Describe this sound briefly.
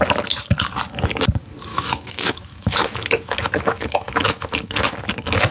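Close-miked mouth sounds of chewing raw silver pomfret sashimi sliced whole with its bones, still partly frozen: a dense, continuous run of crunches and crackles with wet chewing.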